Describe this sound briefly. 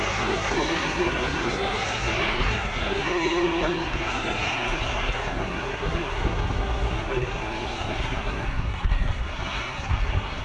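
Jet engines of a Boeing 747-400 freighter taxiing past.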